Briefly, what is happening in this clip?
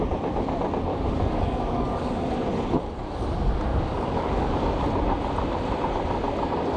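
Crawler bulldozer at work: its diesel engine running under load, with the clanking rattle of its steel tracks.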